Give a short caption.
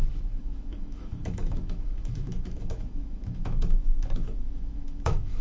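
Typing on a computer keyboard: irregular key clicks at an uneven pace, with a few noticeably louder keystrokes.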